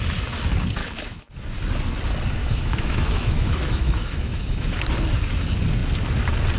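Wind buffeting an action camera's microphone as a mountain bike descends a rough trail, with tyre and trail noise and occasional clicks and knocks from rocks and the bike. The sound drops out briefly a little under one and a half seconds in.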